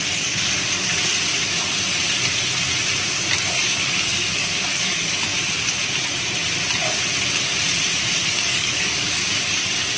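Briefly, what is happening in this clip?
Boiled banana blossom and long beans sizzling steadily in a hot wok as they are stir-fried, with occasional scrapes and knocks of a wooden spatula against the pan.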